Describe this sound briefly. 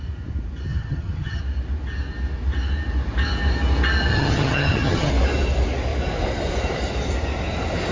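Amtrak diesel passenger train approaching and passing close by.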